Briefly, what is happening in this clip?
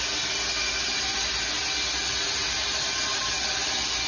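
Haas ST-45L CNC lathe running under power.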